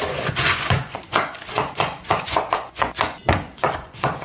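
Chef's knife chopping vegetables on a wooden cutting board: a crunchy run of strokes shredding a savoy cabbage, then a steady series of sharp knocks, about four a second, as the knife slices through a cucumber to the board.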